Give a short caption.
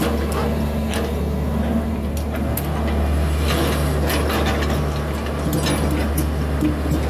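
Hitachi 110 hydraulic excavator's diesel engine running steadily under load as the machine digs and swings.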